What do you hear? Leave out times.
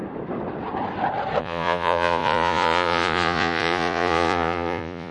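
F-16 Fighting Falcon jet passing in flight.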